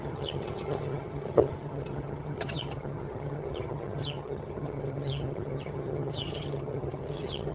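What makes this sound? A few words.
bird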